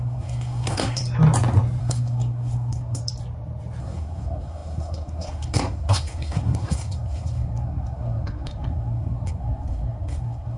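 Scattered light clicks and rustles of hands pressing and smoothing a glued lace-front wig at the hairline, over a low steady hum. The sharpest clicks come about half a second in and near the middle.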